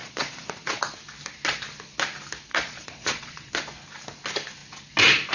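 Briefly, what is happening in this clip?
A deck of gilt-edged tarot cards being shuffled by hand: an irregular run of card rustles and snaps, with a few longer swishes.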